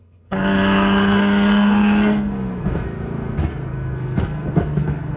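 Genesis Coupe's 3.8 V6 through a Tomei exhaust, starting abruptly and held at high revs for about two seconds, then the revs fall. It settles into a lower steady drone under way, heard inside the cabin, with scattered sharp ticks.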